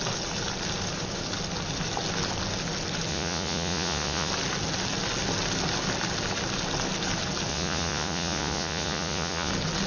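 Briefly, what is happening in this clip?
Steady, even rush of water with no breaks.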